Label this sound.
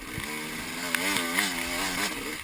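dirt bike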